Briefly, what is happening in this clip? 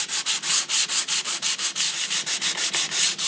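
Sandpaper hand-sanding the wooden clock case and its moldings, partly on contour sanding blocks.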